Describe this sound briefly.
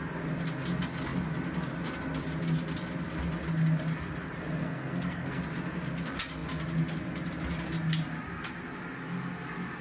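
Drum separator for vermicompost turning, its gear motor running at low speed with a low, wavering hum, and scattered light ticks of compost tumbling and falling inside the drum.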